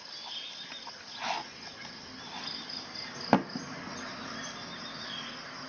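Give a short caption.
Hook-and-loop (Velcro) closure of a leather knife pouch pulled open.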